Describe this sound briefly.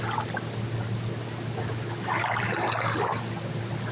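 Small waves lapping on a sandy, pebbly shore.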